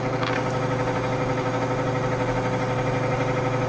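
Steady low background hum with a faint constant tone above it, and one faint click about half a second in.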